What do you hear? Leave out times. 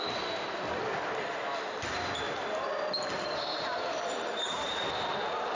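Table tennis balls ticking off bats and tables, many short hits at irregular times from several tables, in a large echoing sports hall over a background of chatter.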